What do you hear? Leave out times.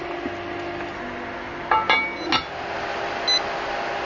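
Electric cooker's touch control panel beeping as its cooking time is set.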